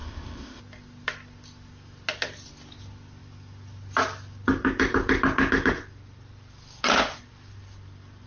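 A spatula knocking and scraping inside a plastic measuring pitcher, getting thick soap batter out. Scattered light taps, then a quick run of about ten knocks just past halfway, and one louder knock near the end.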